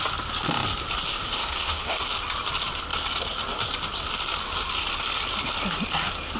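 Thin plastic food-prep gloves crinkling and flour rustling as hands toss and press raw chicken strips through flour in metal trays, with small ticks and scrapes throughout.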